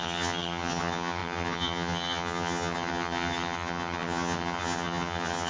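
Soft squishing of rice and cabbage curry being mixed and pressed together by hand on a plate, with faint clicks, over a steady background hum.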